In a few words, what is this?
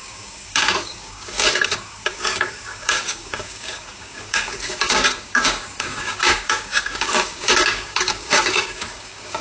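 spoon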